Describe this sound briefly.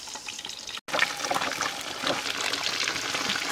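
Eggs frying in hot oil in a wok.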